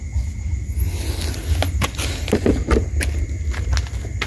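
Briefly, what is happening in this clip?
Handling noise at a chicken-wire cage.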